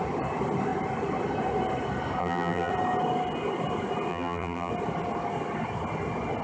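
Cabin noise inside a Siemens S200 light rail car running on the line: a steady rumble with faint, thin whining tones over it.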